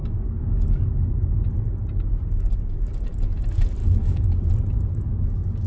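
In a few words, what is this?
car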